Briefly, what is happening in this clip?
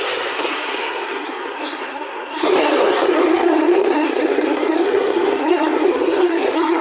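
Steady outdoor street ambience, a featureless rushing background noise.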